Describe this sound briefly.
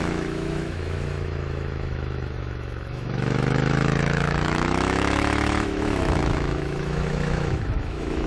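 Honda NC750X parallel-twin motorcycle engine and exhaust under way.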